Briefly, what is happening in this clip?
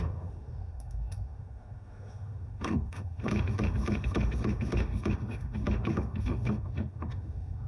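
Hand screwdriver driving screws that fasten a circuit board into a treadmill's plastic housing, giving several spells of quick clicking as the screws are turned, with quieter handling between them.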